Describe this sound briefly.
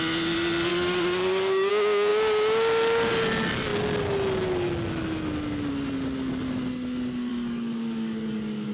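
BMW S1000RR inline-four engine at track speed, its revs climbing on the throttle and falling away into corners several times.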